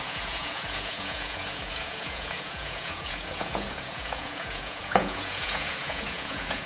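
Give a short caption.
Breaded chicken drumsticks deep-frying in hot ghee in a wok: a steady sizzle.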